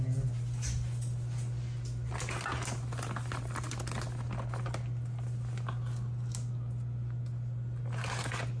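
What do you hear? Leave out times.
Handling of food packaging: scattered crinkling of plastic wrap, with clicks and light taps coming in short clusters, over a steady low hum.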